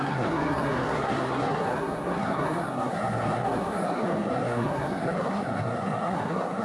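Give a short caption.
Zetor Crystal 10145 Turbo tractor's turbocharged diesel engine running hard under load.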